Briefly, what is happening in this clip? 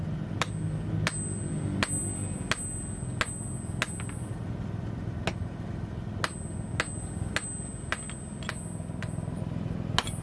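Blacksmith's hand hammer striking a red-hot adze-axe head on an anvil: about sixteen sharp, irregularly spaced blows, several with a high metallic ring, over a steady low hum.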